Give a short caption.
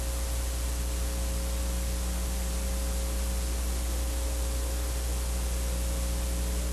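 Steady low electrical hum over a constant hiss, with a few faint steady tones above it and no other sound.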